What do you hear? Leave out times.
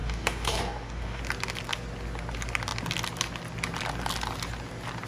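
Plastic bacon packaging crinkling and rustling as gloved hands handle it, a run of irregular small crackles and clicks, over a steady low hum.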